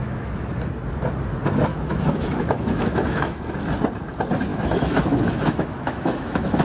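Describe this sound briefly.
Tatra T6A5 tram passing close by.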